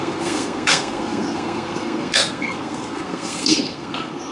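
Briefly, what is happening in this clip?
Scattered clicks and knocks from handling and moving about.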